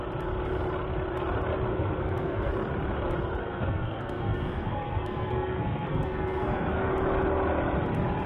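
Motorcycle engine running steadily while riding, mixed with wind noise on the camera's microphone; it swells slightly about six and a half seconds in.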